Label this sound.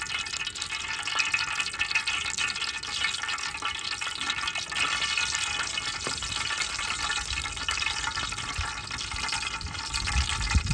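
hiss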